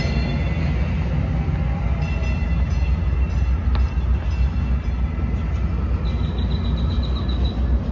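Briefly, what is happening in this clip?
Commuter train led by an EMD F59PH diesel locomotive pulling into the station, a steady low rumble of engine and wheels.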